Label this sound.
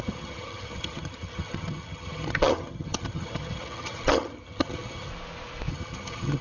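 baseball impact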